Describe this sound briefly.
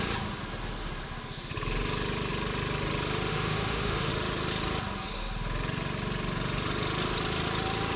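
Go-kart engine heard from on board at racing speed. Its note rises as the kart accelerates down each straight and drops briefly when the driver lifts off for a corner, several times over.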